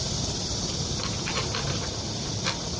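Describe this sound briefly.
Hand tool and engine parts clicking against each other while a Honda GX35 trimmer engine is assembled by hand.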